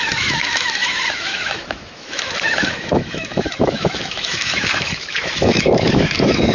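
Hooked fish splashing and thrashing at the water's surface as it is reeled in to the bank, the splashing loudest in the last couple of seconds.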